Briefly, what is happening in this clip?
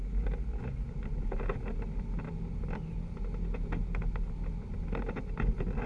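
Off-road Jeep's engine running steadily at low speed, heard close from a hood-mounted camera, as it crawls along a rough dirt trail. Short knocks and clatters come and go as the Jeep bounces over the uneven ground.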